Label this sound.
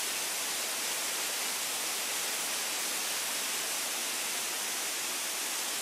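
fountain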